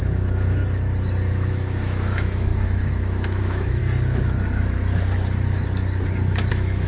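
Party boat's engine running steadily, a low even hum, with a few short sharp clicks on top.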